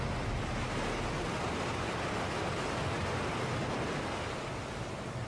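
Steady rushing of wind and water wash from a canal boat under way, a little louder in the middle.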